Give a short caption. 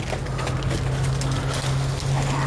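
Dry leaves, twigs and brush crackling and crunching as someone pushes on foot through thick undergrowth, with scattered sharp snaps.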